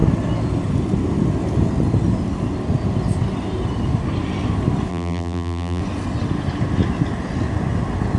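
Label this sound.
background noise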